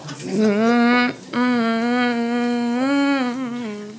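A young woman humming a tune into a handheld microphone: a short rising phrase, a brief break about one and a half seconds in, then one long held note.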